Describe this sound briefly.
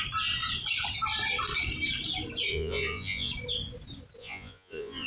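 Small birds chirping busily, many short high calls overlapping one another, with a low rumble underneath.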